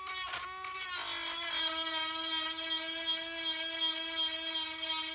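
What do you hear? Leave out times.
Small handheld rotary grinder with a 7/32-inch grinding stone whining steadily as it sharpens the cutters of a chainsaw chain.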